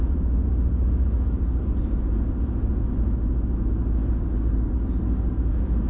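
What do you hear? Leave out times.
Inside-the-cab sound of a vehicle pulling away and driving along a road: a deep, steady rumble of engine and tyres.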